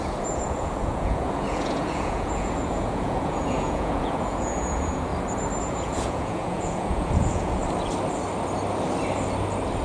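Low steady rumble of a Class 150 Sprinter diesel multiple unit drawing slowly towards the platform, with faint bird chirps above it. A low thud comes about seven and a half seconds in and a sharp click just before the end.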